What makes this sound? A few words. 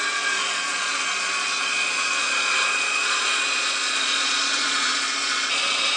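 circular saw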